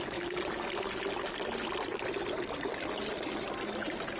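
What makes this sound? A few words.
running water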